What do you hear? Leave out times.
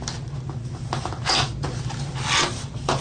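Cardboard shipping box being torn open and handled by hand: irregular tearing, scraping and rustling of cardboard, with a few sharper rips.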